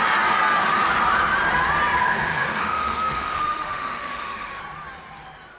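Concert hall crowd cheering and shouting in welcome, many voices at once. The cheering fades away over the last two seconds.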